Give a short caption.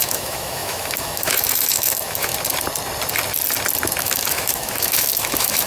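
Manual coffee grinder grinding coffee beans: a dense crunching in two spells.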